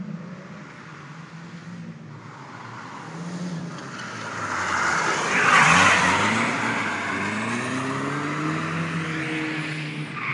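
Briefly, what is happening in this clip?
Three drift cars, Nissan 240SXs and a Lexus IS300 with a mix of engines, slide past one after another on wet pavement, engines revving up and down and tyres squealing.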